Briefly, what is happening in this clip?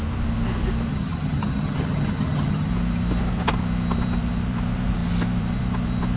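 An engine runs steadily with a low, even drone.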